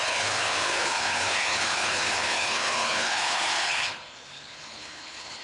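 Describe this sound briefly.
Handheld rotary buffer with a buffing wheel and compound running against a sanded metal tank: a steady machine whine with two brief sags in pitch.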